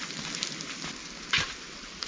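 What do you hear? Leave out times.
Light rain falling on snow and branches: a faint steady hiss dotted with scattered drop ticks.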